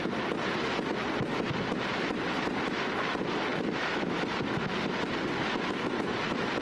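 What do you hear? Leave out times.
Aerial fireworks bursting without pause: a loud, dense crackle of many quick reports over a steady rushing noise.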